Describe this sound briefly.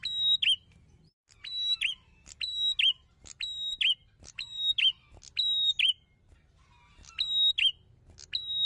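A caged tailorbird (prenjak) singing.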